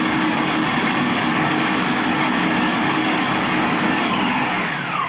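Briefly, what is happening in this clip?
Electric food processor chopping a green garlic mixture in two runs.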